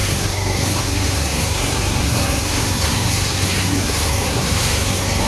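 Water spray hissing steadily as it rinses down a car's engine bay, over a steady low engine hum.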